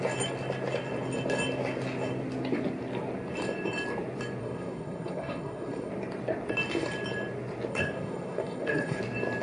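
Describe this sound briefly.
A metal spoon clinking and scraping against a ceramic bowl at irregular intervals, each tap ringing briefly, while a dog eats cereal from the bowl.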